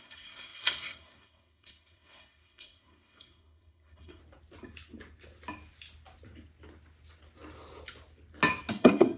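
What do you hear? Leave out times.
Chopsticks and spoons clicking and scraping against ceramic bowls and a metal pan of glass noodles, with scattered eating sounds.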